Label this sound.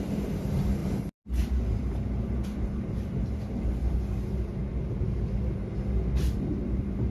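train carriage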